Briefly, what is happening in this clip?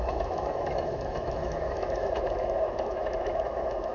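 G-scale garden railway train running, heard from a camera riding on it: a steady whir of its electric motor and gearing with a low rumble, and scattered clicks and rattles from the wheels on the track.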